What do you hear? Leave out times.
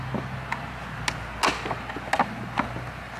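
Irregular sharp clicks and knocks of hands handling and fitting plastic parts at the top of a post cover.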